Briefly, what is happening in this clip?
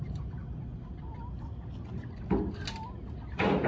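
Crated broiler chickens squawking and clucking, with several sudden loud bangs over a low steady rumble.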